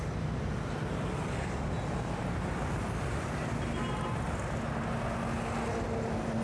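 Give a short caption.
Steady traffic noise from a busy city road, with motorbikes and cars passing close by.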